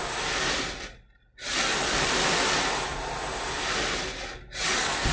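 Steady, loud hiss like rushing air, cutting out suddenly to near silence for a moment about a second in and dipping again near the end.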